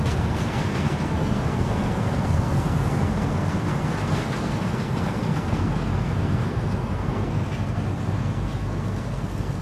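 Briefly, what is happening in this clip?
Steady low engine rumble under a wash of noise.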